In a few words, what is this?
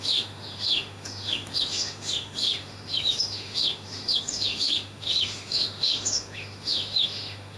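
bird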